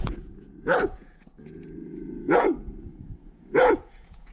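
A livestock guard dog barking at an approaching stranger: four loud single barks, spaced about a second or more apart.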